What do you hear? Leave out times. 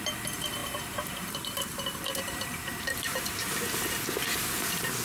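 Just-boiled water poured from a kettle in a thin stream into a drip-bag coffee filter over a metal mug, a faint trickle with scattered small clicks.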